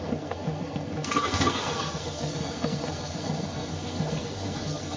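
A boat's pump-out toilet being flushed. It starts with a brief whine about a second in, then water rushes steadily. It is flushed while the pump-out has nearly emptied the holding tank, so that the flush pushes water into the tank and stirs up what lies on the bottom.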